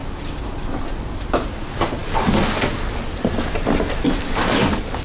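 Scuffs, rustles and scattered knocks of a person climbing out through a low window, shoes and hands on the sill and clothing brushing the frame, with one sharp knock near the end.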